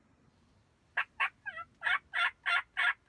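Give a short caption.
Hen turkey yelps run on a hand turkey call: a few broken yelps.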